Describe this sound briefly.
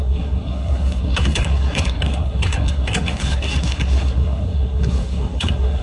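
Typing on a computer keyboard: irregular clusters of key clicks over a steady low hum.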